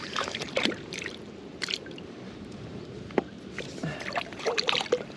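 Irregular small splashes, sloshes and drips of water at the belly boat as a freshly hooked perch is brought to the surface and landed.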